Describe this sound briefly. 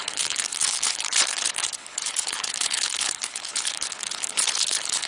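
Clear plastic bag crinkling and crackling as hands work it open and pull at its contents: a continuous run of irregular, fine crackles.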